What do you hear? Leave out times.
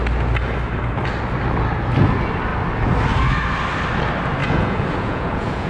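Hockey skates scraping and gliding on rink ice, with scattered sharp clicks of sticks and puck, over a steady low rumble.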